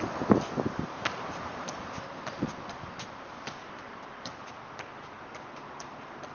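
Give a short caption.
A soccer ball being juggled: a run of soft thuds as the ball is kept up on the foot and thigh.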